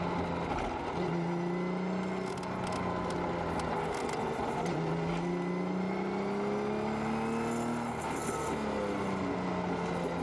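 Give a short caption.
Formula 3000 race car engine heard onboard at speed on track, its note rising under acceleration, falling away when braking into corners, and jumping in steps at gear changes.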